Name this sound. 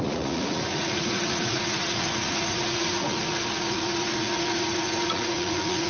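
band sawmill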